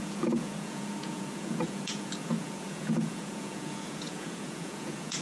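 Folding knife's blade clicking against the metal insert of a Zippo lighter, a handful of sharp, separate ticks spaced a second or two apart, as the blade is worked at the flint-spring screw on the insert's bottom without getting it to turn.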